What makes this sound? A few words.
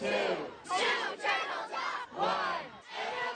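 crowd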